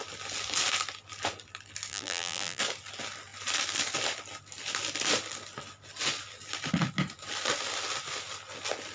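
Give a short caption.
Plastic bubble wrap crinkling and crackling as it is cut with scissors and pulled off a packaged box, with many sharp crackles.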